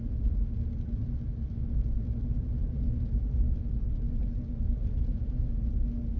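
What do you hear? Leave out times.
Steady low rumble of a car driving on wet pavement, heard from inside the cabin: engine and tyre noise with a steady hum underneath.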